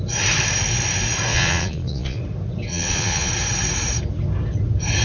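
Someone blowing through a drinking straw onto wet poured paint: three long, breathy hisses of air, each over a second, to push the paint around and give it movement.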